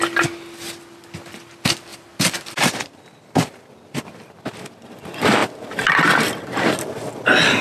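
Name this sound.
firewood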